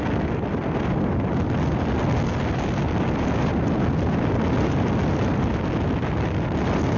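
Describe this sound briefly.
Loud, steady rushing noise of wind buffeting the microphone, strongest in the low end.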